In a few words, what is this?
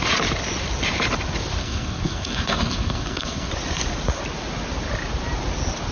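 handling noise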